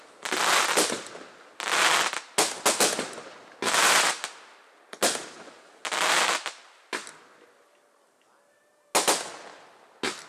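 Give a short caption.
Fireworks going off.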